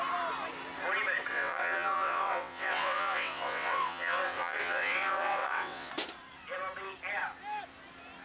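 Indistinct speech from the race announcer over the public-address system, with a steady low hum underneath. There is a sharp click about six seconds in, and the voices thin out in the last few seconds.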